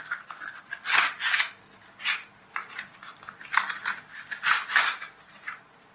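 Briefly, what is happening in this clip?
Cardboard box being opened at one end and an LED strip light module slid out of it and handled: irregular rustling, scraping and crinkling of card and paper.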